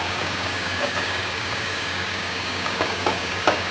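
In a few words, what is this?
motorcycle side cover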